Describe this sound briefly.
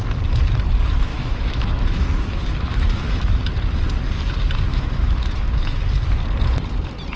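Wind buffeting a small camera microphone.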